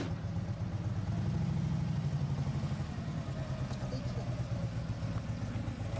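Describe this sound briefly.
2013 Harley-Davidson Dyna Switchback's V-twin, fitted with a Vance & Hines exhaust, air filter and injection tuning, running steadily at idle.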